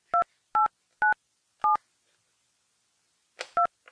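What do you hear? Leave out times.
Telephone keypad touch tones.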